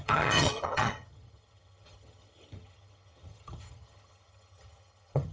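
A plate clatters loudly as it is set down on the kitchen counter, a rattle lasting under a second. Then faint stirring of leaves in a frying pan with a wooden spatula, and a single sharp knock near the end.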